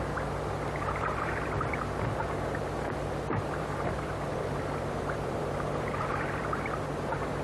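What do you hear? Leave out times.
Steady low hum with hiss.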